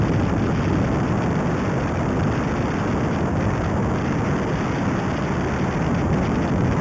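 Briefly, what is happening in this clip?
Mitsubishi Lancer Evo III rally car driving fast on gravel: its turbocharged four-cylinder engine running under a steady rush of wind and gravel noise on the car-mounted camera's microphone.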